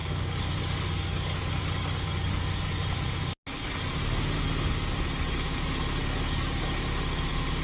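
Vauxhall Omega MV6's 3.0 V6 idling steadily, with a slight noise around the auxiliary belt that the owner takes for the belt finding its shape. The sound cuts out for a split second just over three seconds in.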